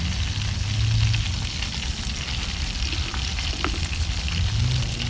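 Catfish pieces deep-frying in hot oil in a pan on a portable gas camp stove: a steady sizzle with scattered crackles, over a low rumble.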